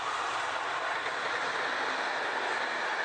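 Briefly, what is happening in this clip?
An electric-locomotive-hauled passenger train of PKP Intercity coaches passing at speed: a steady rush and rumble of wheels on the rails with some clickety-clack.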